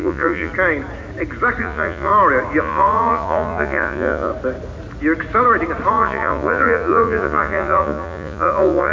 Silverstone Circuit, Towcester, United Kingdom - World Superbikes 2003 ... Super Pole
World Superbikes 2003 ... Super Pole ... one point stereo mic to minidisk ...
June 2003